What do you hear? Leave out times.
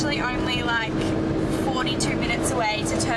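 Toyota Coaster bus driving on the road, heard from inside the cabin: a steady engine and road drone with a steady hum, under a woman talking throughout.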